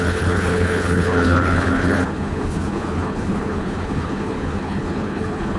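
Airbrush compressor running with a steady motor hum and air hiss, cutting off suddenly about two seconds in; a lower, steady background hum remains.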